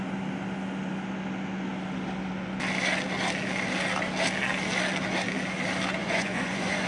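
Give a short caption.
Backhoe loader's diesel engine running at a steady speed, driving a Dipperfox SC600 stump crusher.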